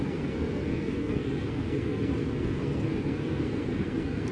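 Steady low rumble of noise, even and unchanging, with nothing in the higher range and no distinct events.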